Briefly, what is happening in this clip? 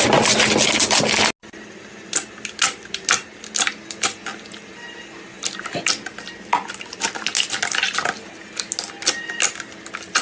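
Hands pressing, squishing and stretching slime, a rapid stream of sticky clicks and crackles.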